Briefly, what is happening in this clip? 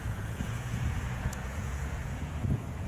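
Low rumbling wind noise on the microphone, with a few brief thumps.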